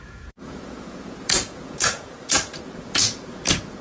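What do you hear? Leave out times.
Slime being stretched and squeezed by hand.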